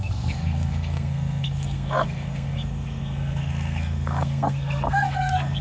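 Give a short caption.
A Hmong hen and her chicks making short clucks and peeps throughout.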